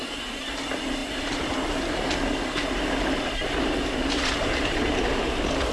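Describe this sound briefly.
Mountain bike ridden down a dirt singletrack: tyres rolling over the trail with the bike's chain and parts rattling and knocking over bumps, and wind rumbling on the microphone.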